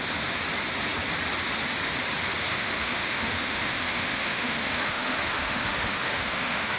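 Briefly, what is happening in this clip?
Small waterfall splashing down onto rocks: a steady rush of falling water.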